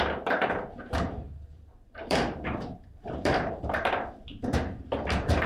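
Foosball table in play: a rapid run of sharp knocks and clacks as the ball is struck by the rod-mounted players and bounces off the table walls, with a short lull about two seconds in.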